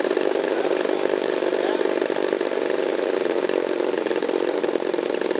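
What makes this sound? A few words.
model aircraft engine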